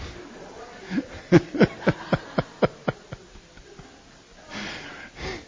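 Laughter: a quick run of short 'ha-ha-ha' bursts, about four to five a second, lasting under two seconds, after the punchline of a joke.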